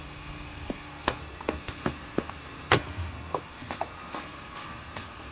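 A series of irregular light clicks and knocks, about a dozen spread over a few seconds, the loudest about two and a half seconds in.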